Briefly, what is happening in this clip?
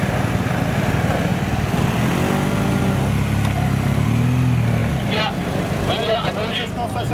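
Engines of police motorcycles and vans running in city street traffic, a steady low rumble throughout.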